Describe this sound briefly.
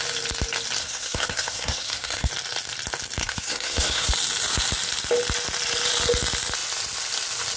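Parboiled fish pieces frying in hot oil in a pan: a steady sizzle.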